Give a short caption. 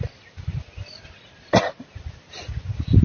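Hands working a deeply swallowed hook out of a small tengra catfish: soft, irregular handling and rustling noises.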